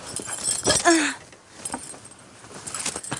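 Rustling and knocking of pillows, bedding and clothes being pulled about and rummaged through by hand, with irregular clicks. About a second in there is a short pitched sound that falls slightly in pitch.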